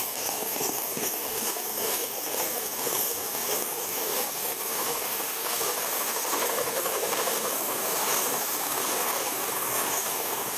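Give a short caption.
Gauge 1 live steam model railway.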